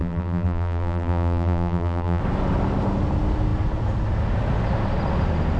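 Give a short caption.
Car driving on an unsealed dirt and gravel road.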